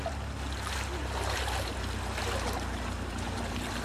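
Choppy lake water and wind noise, an even hiss with a steady low hum underneath.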